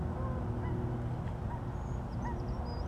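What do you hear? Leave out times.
Geese honking over and over, many short calls overlapping, with a steady low hum underneath.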